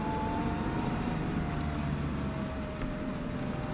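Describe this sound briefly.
1986 Porsche 911 Carrera 3.2's air-cooled flat-six being driven hard, its pitch rising through each gear and dropping back at the shifts several times.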